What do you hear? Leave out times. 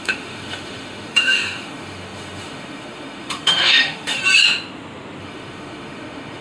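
Steel spatula scraping across an iron tava griddle and clinking as cutlets are slid off and lifted, in several short strokes with a ringing metallic edge.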